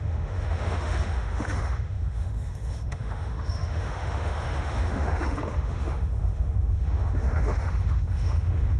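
Wind rumbling steadily on the microphone, with three brief swells of hiss a couple of seconds apart.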